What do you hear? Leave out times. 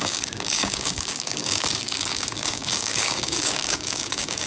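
Clear plastic wrapper crinkling as it is handled and pulled off a small pink plastic toy.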